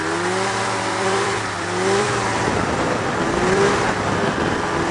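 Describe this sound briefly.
Aerochute powered parachute's engine and propeller opened up for takeoff.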